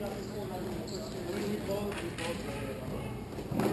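Hockey game sounds in a large hall: players' voices calling out, with skates and sticks clattering on the playing surface and a sharp knock near the end, the loudest sound.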